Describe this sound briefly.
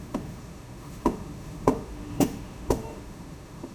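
Irregular hard plastic knocks and clicks as an Ingco rotary hammer is handled and lifted out of its moulded plastic carry case, about nine separate knocks.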